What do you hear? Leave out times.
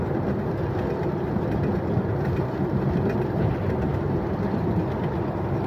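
Log sorting line's chain conveyor running.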